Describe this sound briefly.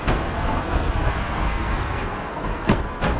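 Wind noise and road rumble while riding a bicycle through city traffic, with scattered sharp clicks and rattles.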